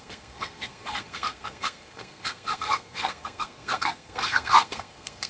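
Sheets of paper being handled: faint, irregular rustles and light taps, growing busier about two-thirds of the way through.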